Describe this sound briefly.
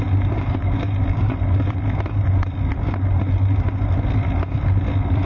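Wind and road noise from a bicycle in motion, picked up by a GoPro Hero 2 clamped to the seat post: a loud, steady rush with a constant low hum underneath.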